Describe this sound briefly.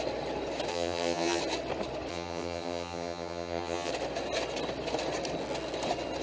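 Military patrol vehicle driving over rough ground, heard from its open gun turret: steady engine and road rumble with continual rattling and clanking of the turret and the mounted gun.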